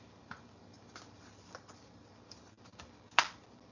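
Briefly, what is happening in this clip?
Light, scattered clicks and taps of kitchen items being handled while gizzards are seasoned at a stainless steel sink.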